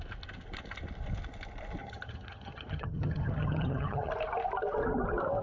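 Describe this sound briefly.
Sea water sloshing and gurgling around a camera as it dips under the surface and comes back up through choppy waves. The sound is muffled while underwater, with a few bubbly surges.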